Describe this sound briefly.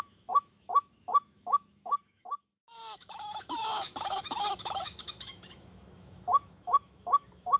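White-breasted waterhen calls.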